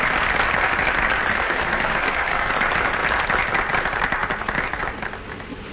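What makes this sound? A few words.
applause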